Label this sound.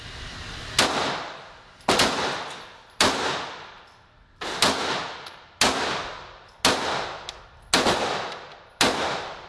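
pistol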